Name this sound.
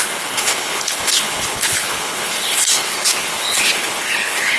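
clicks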